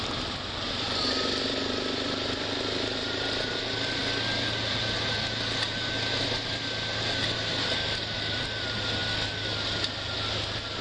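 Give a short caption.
A small off-road vehicle's engine running steadily as it drives along a dirt road, with a whine that drifts slightly up and down in pitch over a constant low hum and a rushing noise of wind and tyres on the road.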